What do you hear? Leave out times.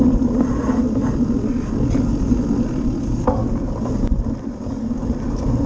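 Cyclocross bike rolling over grass and sand at about 20 km/h, heard from a camera mounted on the bike. The knobby tyres and frame make a steady rumble and rattle, with wind on the microphone and occasional knocks as the bike bounces over bumps.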